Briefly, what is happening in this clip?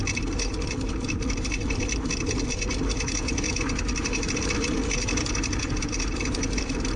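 Unpowered soapbox car rolling fast downhill on a rough road surface: a loud, steady rumble of the wheels and rattling chassis with no engine, and a faint steady high whine over it.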